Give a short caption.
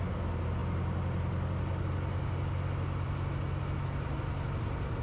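Detroit Diesel 4-53T, a turbocharged four-cylinder two-stroke diesel, running on an engine dynamometer on vegetable oil. It comes in suddenly and runs steadily.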